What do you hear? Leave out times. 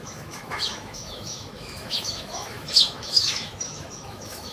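Sparrows chirping.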